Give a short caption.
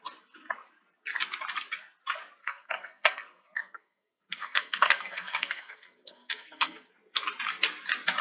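Fast typing on a computer keyboard.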